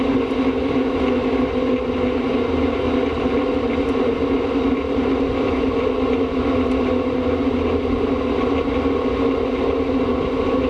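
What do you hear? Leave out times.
An engine running at a steady idle with an even, unchanging pitch, heard through the drag car's onboard camera microphone.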